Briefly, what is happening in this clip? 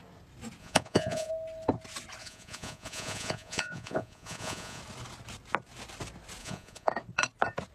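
Kitchen handling sounds: irregular taps, clicks and light clatters of hands working with food and kitchenware on a plastic cutting board.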